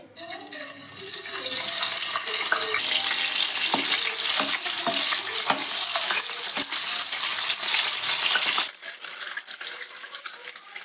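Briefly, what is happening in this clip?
Peeled boiled eggs frying in hot oil in a pan.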